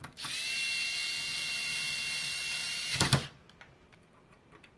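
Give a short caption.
Cordless electric screwdriver driving screws into a switch's circuit board mountings.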